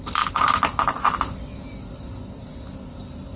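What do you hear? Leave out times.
A quick run of small clicks and rattles from small tools and parts handled at the workbench.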